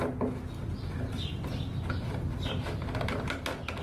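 A 10 mm socket on an L-handle bar loosening the fastener that holds the plastic airbox on a small OHV mower engine: scattered metal clicks and light taps, with a quick run of clicks near the end.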